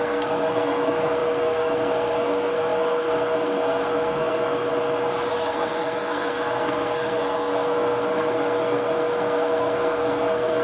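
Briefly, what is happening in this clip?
Bench fume extractor's fan running with a steady whir and a constant hum tone.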